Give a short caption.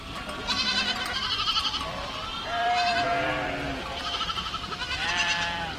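A herd of goats bleating, one call after another with several overlapping, some with a quavering tremble.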